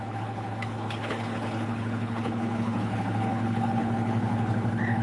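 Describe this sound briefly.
Class 55 Deltic diesel locomotive's Napier Deltic engines running with a steady drone as the loco draws up close, growing slowly louder.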